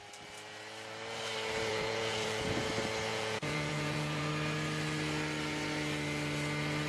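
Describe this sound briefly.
Backpack brush cutter's small engine running steadily at high speed, its pitch shifting a little a few times.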